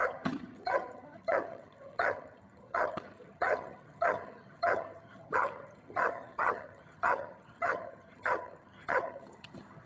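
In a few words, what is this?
dog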